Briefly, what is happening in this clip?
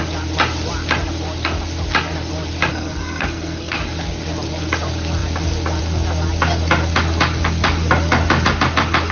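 Chef's knife chopping garlic on a plastic cutting board.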